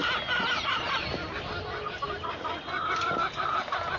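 Laying hens clucking: a steady run of short, even-pitched calls.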